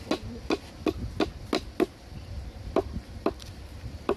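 A large kitchen knife chopping green stalks on a round wooden chopping board: about nine sharp knocks of blade into wood, quick at first, then slower with gaps.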